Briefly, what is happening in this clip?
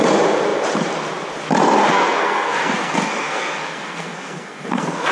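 Tennis ball struck by rackets and bouncing on a clay court in a rally.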